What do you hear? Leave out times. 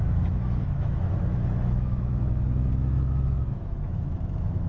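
Caterpillar C15 inline-six diesel of a Peterbilt 379, heard from inside the cab, pulling through the low gears of its 18-speed transmission.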